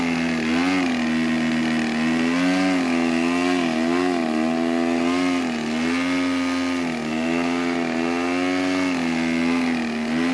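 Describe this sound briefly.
Gas two-stroke engine of a radio-controlled aerobatic plane running steadily in a prop-hang hover.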